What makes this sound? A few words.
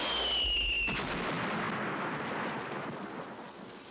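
explosion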